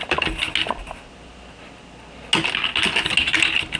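Computer keyboard typing in two quick runs of keystrokes, with a pause of about a second and a half between them.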